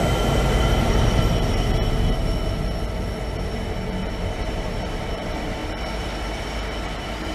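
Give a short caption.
Convoy of diesel locomotives passing through a station.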